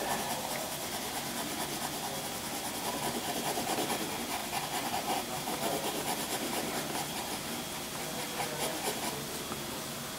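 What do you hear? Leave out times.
Wooden graphite pencil scratching across paper in quick repeated shading strokes.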